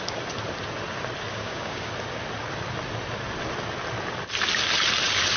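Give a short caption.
Battered chicken deep-frying in hot oil, a dense steady sizzle.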